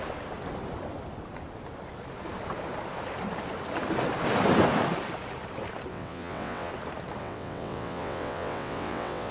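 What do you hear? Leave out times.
Ocean waves washing in: a steady wash of surf with three bigger waves that swell up and fade away.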